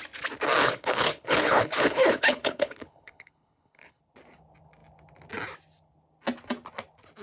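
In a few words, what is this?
balloon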